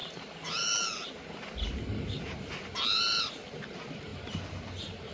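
Spotted towhee calling three times, about two and a half seconds apart. Each call rises and then falls in pitch; the last comes near the end.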